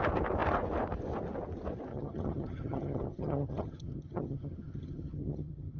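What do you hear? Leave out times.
Wind buffeting a handheld phone microphone outdoors, with footsteps and rustling through dry stubble. The noise swells and dips unevenly throughout.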